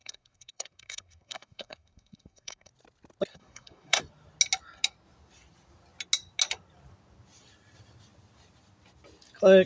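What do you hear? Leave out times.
Combination wrench clicking and clinking against the driveshaft flange bolts at the differential pinion as they are tightened by hand.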